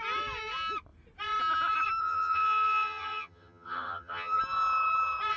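Two plastic toy stadium horns blown hard in long, wavering honking blasts that overlap at different pitches, with short breaks about half a second in and three seconds in.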